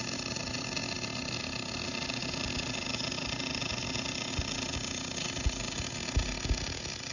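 Portable bore welder's arc burning steadily inside a worn excavator link pin bore, an even hiss as it lays a build-up bead around the bore for re-machining. A few faint low thumps come in the second half.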